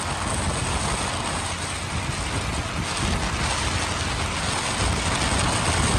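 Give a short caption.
Motorcycle riding at highway speed: a steady rush of wind on the microphone over engine and road noise.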